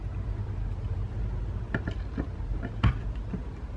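Light plastic taps and clicks as a removable punch head is set into its slot on a We R Memory Keepers Planner Punch Board: a few faint taps about two seconds in, then one sharper click about three seconds in.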